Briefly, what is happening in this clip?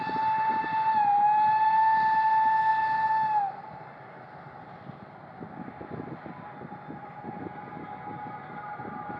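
Narrow-gauge steam locomotive sounding its steam whistle as it approaches a level crossing.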